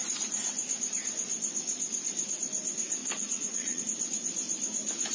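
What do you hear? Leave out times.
Insects chirring steadily in a high, finely pulsing drone.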